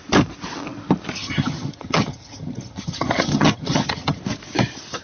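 Plastic glove box and dash trim of a 2020 Jeep Compass being handled and unclipped for cabin air filter access: several sharp clicks and knocks, the loudest about half a second in and at about two seconds, with lighter rattling between.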